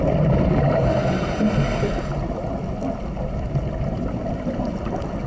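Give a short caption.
Scuba diver breathing through a regulator underwater.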